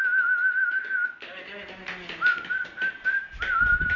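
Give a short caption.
A person whistling to call a puppy: three long, steady notes with a slight waver, separated by short breaks.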